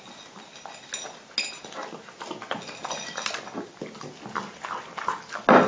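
A French bulldog eating from a dish: faint, scattered clicks and taps of eating, with one sharp knock about five seconds in.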